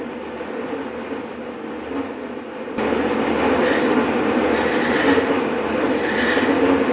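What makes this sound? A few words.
bandsaw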